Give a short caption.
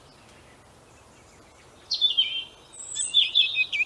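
Songbirds chirping and singing in bouts of quick, high, sliding notes, with short pauses between bouts.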